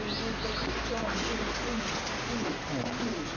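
Birds calling outdoors: a few short high chirps near the start, over lower calls and faint background voices.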